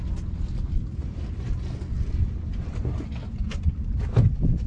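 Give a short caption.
Hand-washing a boat's side: scattered brush-scrubbing scrapes and knocks over a steady low mechanical hum.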